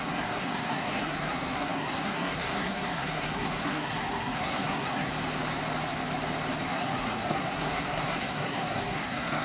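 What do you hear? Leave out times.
Pickup truck engine idling steadily, just started on a bank of supercapacitors standing in for the starting battery.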